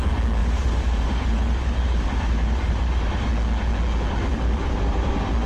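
EMD two-stroke V16 diesel engine of a WDP 4D locomotive running under load as the train passes close by: a loud, steady low rumble.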